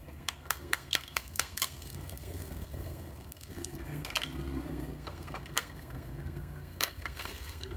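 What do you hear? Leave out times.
Thin plates of roasted multani mitti (fuller's earth clay) clinking and scraping against each other as a gloved hand rummages through the pile.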